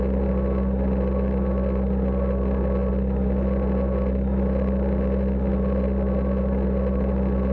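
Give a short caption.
Deutz 6206 tractor's air-cooled four-cylinder diesel running steadily at working revs, driving a Welger AP45 small square baler picking up hay.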